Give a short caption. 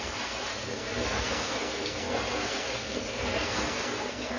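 Maytag Commercial Technology washer filling on a regular cycle: a steady rush of water into the tub with a low rumble underneath.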